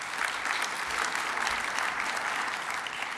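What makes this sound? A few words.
audience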